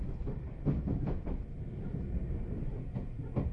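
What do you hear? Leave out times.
Meitetsu 1200 series electric train running, heard from inside the passenger car: a steady low rumble with the wheels clacking over rail joints at uneven intervals.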